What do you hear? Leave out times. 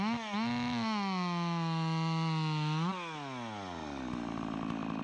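Two-stroke race chainsaws making warm-up cuts through a squared timber. The engine is held at high revs and loaded in the cut several times, with quick rev-ups and drops between cuts and a few lower, quieter spells.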